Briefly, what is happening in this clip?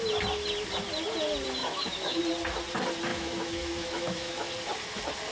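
Shrimp sizzling in hot oil in a wok.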